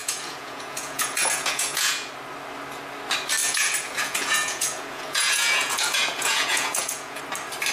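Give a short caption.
Irregular metallic clinks, clanks and rattles as the sheet-metal blades of a windmill wheel and steel hand tools such as pliers and locking clamps are handled and set in place. A steady hum runs underneath.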